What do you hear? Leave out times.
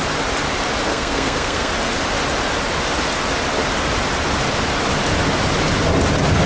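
Steady rain falling.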